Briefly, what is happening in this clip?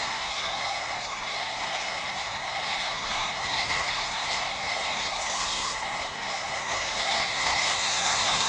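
Bicycle being ridden off-road: steady rolling and mechanical noise from the tyres and drivetrain.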